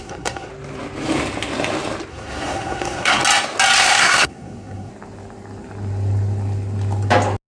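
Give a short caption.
Kitchen handling sounds.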